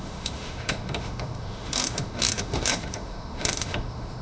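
Hand ratchet clicking in short irregular strokes as the brake-line bolt is tightened into a new ATV brake caliper, snugging it down to crush the sealing washers so the fitting won't leak.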